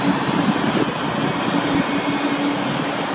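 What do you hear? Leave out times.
Airbus A321 jet engines running at low taxi thrust as the airliner rolls along the taxiway: a steady rumble with a low hum.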